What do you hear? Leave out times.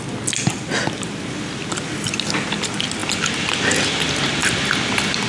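Close-miked chewing and biting of a meal of fried croaker fish and sliced potatoes in onion dip, with many sharp mouth clicks throughout.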